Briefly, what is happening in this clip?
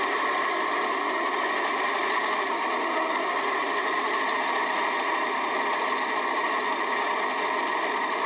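Drivetrain of an HG-P408 1/10-scale RC Humvee, a small electric motor and gears, running with a steady whir heard from inside the model's cab.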